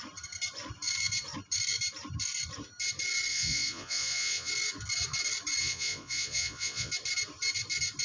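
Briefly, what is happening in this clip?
Epson LQ-2190 dot-matrix printer printing a test page.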